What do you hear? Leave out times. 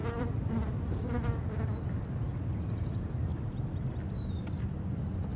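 Steady low hum of outdoor ambience with a buzzing quality, with a few short, high falling chirps.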